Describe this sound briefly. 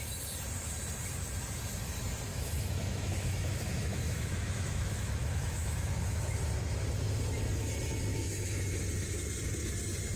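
Tank cars of a long ethanol unit train rolling past.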